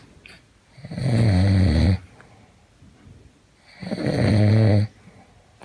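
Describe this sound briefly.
A man snoring in deep sleep.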